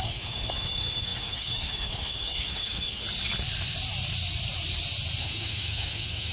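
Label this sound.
insects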